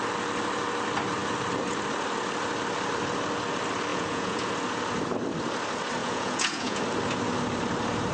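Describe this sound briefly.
Recovery crane's diesel engine running steadily under load as it lifts a wrecked dump truck.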